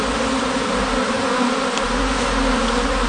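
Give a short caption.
Honeybee swarm humming, a dense steady drone of many wingbeats at one even pitch, with a couple of brief knocks.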